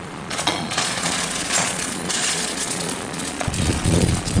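Handling noise from unpacking a Honda GX35 engine unit and its plastic parts: scattered light clicks, clinks and rustles, with a louder low bumping rumble about four seconds in as the engine housing is moved.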